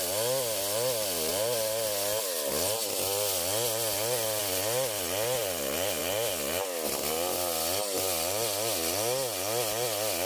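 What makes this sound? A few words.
chainsaw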